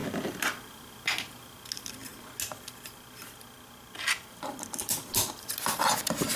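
LEGO plastic bricks and plates clicking as they are handled and pressed together: scattered sharp clicks, with a quiet stretch of about a second around the middle.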